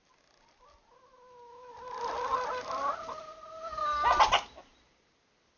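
Rooster crowing: one long drawn-out call that swells in strength, holds for about three seconds and breaks off in a loud, rough burst near the end.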